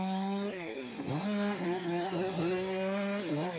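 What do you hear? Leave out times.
Stihl MS 462 chainsaw, fitted with a Westcoast Saw Bark Box dual-port muffler, running at high revs while sawing through a log. Its engine pitch repeatedly drops and climbs back as it cuts.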